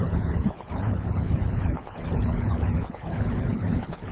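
Diesel engine of an armoured tracked vehicle idling close by, a steady low drone, with wind buffeting the microphone.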